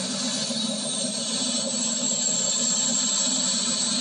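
British Rail Class 40 diesel locomotive pulling away, its English Electric V16 engine running with a low steady note and a high whistle over it, the turbocharger whistle these locomotives are known for.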